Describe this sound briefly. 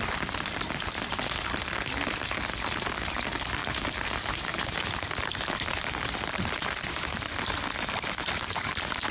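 Steady rain pattering and dripping off a temple roof's eaves: a constant hiss dense with small drop ticks.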